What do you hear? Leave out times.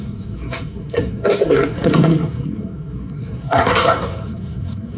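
Kitchen handling sounds of a measuring cup and mixing bowl as cornstarch is scooped and added.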